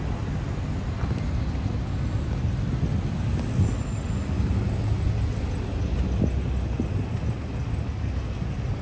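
Street traffic: a steady low rumble of passing road vehicles.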